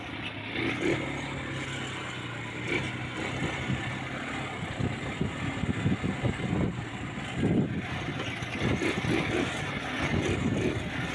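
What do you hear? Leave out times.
ATV engine running under way on a rough dirt track, its sound rising and falling again and again with the throttle.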